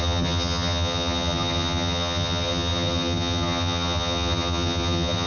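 Steady hiss with a low hum under it and a thin, high-pitched whine held at one pitch; nothing else happens.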